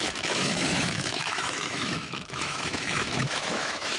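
Clear protective plastic film being peeled off a new bucket seat, crackling and crinkling continuously, with a sharper snap about three and a half seconds in.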